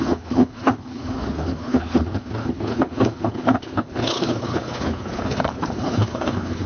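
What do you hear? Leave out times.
Tuned Scania V8 truck engine with a heavily modified exhaust and enlarged turbocharger, heard from inside the cab while driving.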